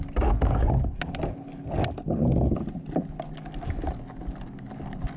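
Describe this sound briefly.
Paddle and gear knocking against the plastic hull of a sit-on-top kayak.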